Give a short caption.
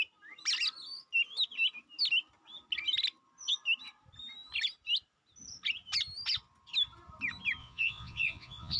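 Lesser green leafbird (cucak ijo mini), a male, singing a fast, unbroken run of high chirps and warbles.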